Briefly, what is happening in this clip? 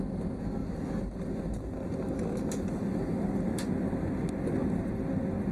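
Steady cabin rumble of an airliner taxiing at idle power, with a faint steady hum and a few light clicks.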